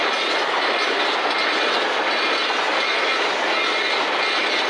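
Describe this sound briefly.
Container freight train behind a Class 66 diesel locomotive passing close by.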